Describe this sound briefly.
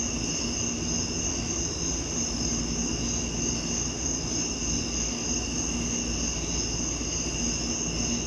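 Crickets trilling steadily in a continuous high-pitched, finely pulsing chorus, over a steady low background noise.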